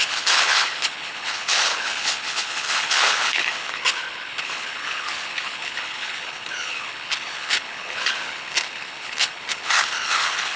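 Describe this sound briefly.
Cats wrestling and scuffling on a concrete floor.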